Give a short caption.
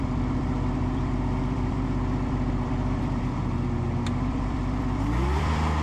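The Kubota 24.8 hp diesel engine of a Ditch Witch HX30-500 vacuum excavator running at a steady low speed.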